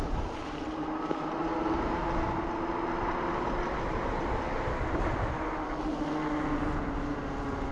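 Fat-tyre electric bike with dual Bafang hub motors under way: a steady hum from the motors and knobby tyres that drifts slightly in pitch, over a low wind rumble on the microphone.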